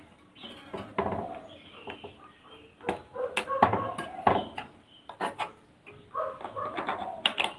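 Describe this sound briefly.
Irregular clicks and clinks of small metal and plastic parts being handled on a bicycle wheel hub, as a washer and nut are fitted onto the axle.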